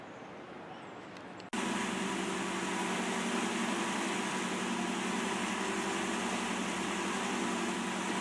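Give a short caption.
A quieter even background noise.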